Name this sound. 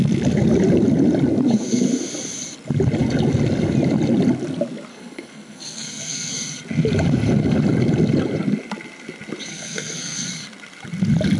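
scuba regulator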